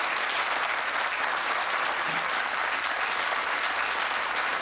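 Studio audience applauding, a steady dense patter of many hands clapping throughout.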